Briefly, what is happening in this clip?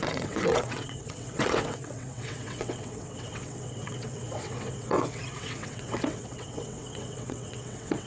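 Freshly caught spider conch shells, crabs and fish being handled in a wire basket and tub: irregular clattering, knocking and rustling as the shells are picked up and moved. A steady high whine and a low hum run behind it.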